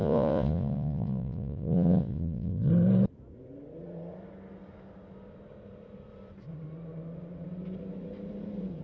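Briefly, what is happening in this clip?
Cross-country rally car engines accelerating and revving hard through gear changes as several cars pass one after another, with the sound changing abruptly between passes.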